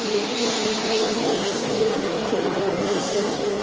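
Steady kitchen hum and hiss with a constant tone throughout, from the lit gas range under the dosa tawa.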